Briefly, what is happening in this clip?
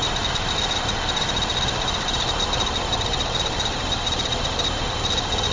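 Insects trilling steadily at one high pitch, fast and unbroken, over a constant hiss.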